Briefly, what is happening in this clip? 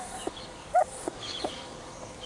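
Puppies whimpering: a few faint, short squeaks.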